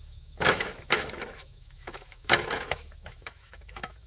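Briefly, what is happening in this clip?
Irregular knocks, taps and scrapes of hand work on bamboo, with a few longer scraping passes, over a steady high insect drone.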